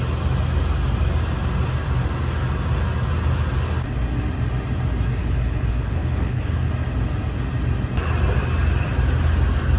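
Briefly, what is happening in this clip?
Low, steady rumble inside the passenger car of a KTR 8000 series diesel train.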